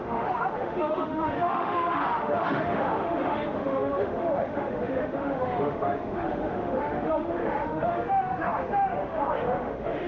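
Tournament crowd of spectators and coaches talking and calling out over one another, a continuous babble of many voices.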